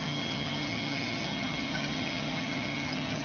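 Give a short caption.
Portable fire pump's engine idling.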